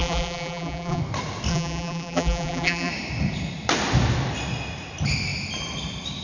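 Badminton rally: about five sharp racket strikes on the shuttlecock, each ringing out in a large hall, with short high squeaks of court shoes on the floor between them.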